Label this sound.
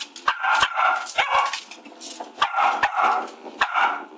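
dog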